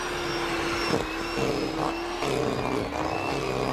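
Electric hand mixer running steadily as it creams butter in a bowl, its motor pitch dipping briefly about two and a half seconds in.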